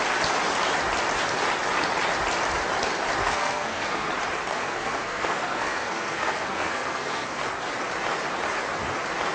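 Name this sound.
audience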